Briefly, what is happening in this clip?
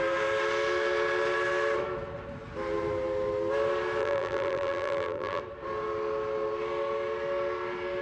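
Chime steam whistle of East Broad Top 2-8-2 Mikado No. 16, several notes sounding together in three long blasts, over the running of the train.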